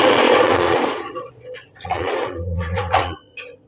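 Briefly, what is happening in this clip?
Steel floor jack rolled across a concrete floor.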